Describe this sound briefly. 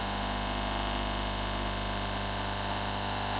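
Steady electrical hum with faint hiss, unchanging throughout; no engine or tyre sound.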